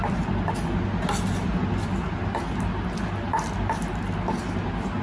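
Wooden spatula scraping and tapping against a pan as stir-fry is served onto a bowl of rice: scattered light clicks and scrapes, the sharpest a little past the middle, over a steady low hum.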